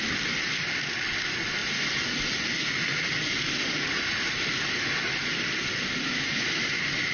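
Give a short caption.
Steady rush of wind on the microphone with skis sliding over packed snow during a downhill ski run.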